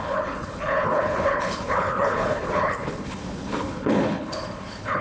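A dog barking repeatedly in the background, with one sharp knock about four seconds in.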